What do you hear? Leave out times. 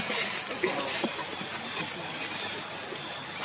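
Steady outdoor background hiss with an even high-pitched drone.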